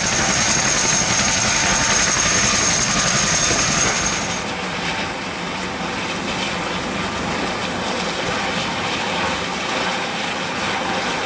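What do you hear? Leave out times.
Helicopters running on deck: turbine engine whine and rotor noise from an MH-65 Dolphin and a CH-47 Chinook.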